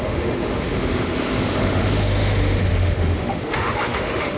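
A motor vehicle passing on a city street, its low engine rumble swelling and then dropping away, with a few short sharp clicks near the end over general street noise.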